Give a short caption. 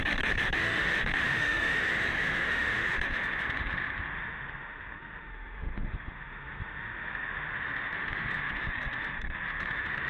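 A moving vehicle: a loud, steady rushing noise of engine and travel.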